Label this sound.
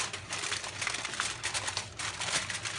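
aluminium foil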